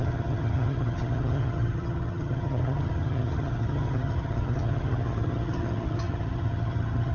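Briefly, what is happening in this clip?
Excavator diesel engine running steadily while digging, with a few short knocks from the machine's bucket and arm.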